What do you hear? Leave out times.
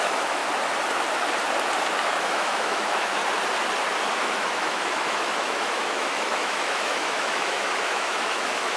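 A small waterfall cascading over rocks into a pool.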